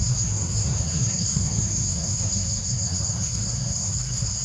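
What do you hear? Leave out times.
Insects trilling in a steady chorus at two high pitches.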